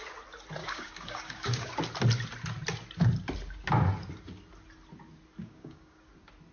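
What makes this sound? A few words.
floodwater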